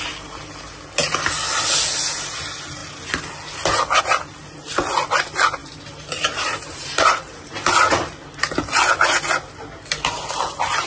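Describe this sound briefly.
A spoon stirring and scraping food in a metal cooking pot: repeated irregular strokes with sharp clicks of metal on metal.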